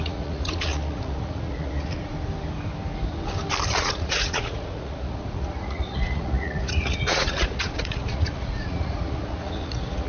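A few short rustling crackles, the loudest about three and a half and seven seconds in, over a steady low hiss and hum, with a couple of faint high chirps.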